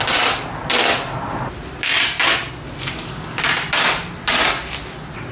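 Duct tape being pulled off the roll in short rips, about seven of them, as it is laid along the edge of a sheet of Reflectix foil insulation.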